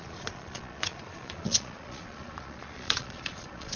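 Masking-tape tabs being peeled off paper and cardboard: faint, scattered ticks and rustles.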